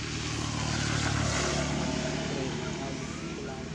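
Low engine hum of a passing motor vehicle, swelling about a second in and then slowly fading, with faint voices in the background.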